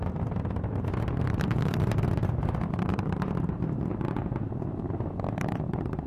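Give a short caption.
Atlas V rocket's RD-180 first-stage engine heard from the ground during ascent: a steady low rumble with dense crackling.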